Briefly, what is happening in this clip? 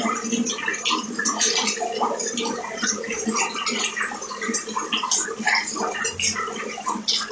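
Rain falling and splashing on a wet surface, a dense patter of individual drops.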